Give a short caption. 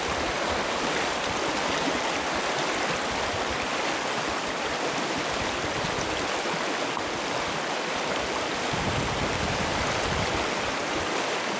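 Fast mountain river rushing over rocks: a steady, even roar of white water.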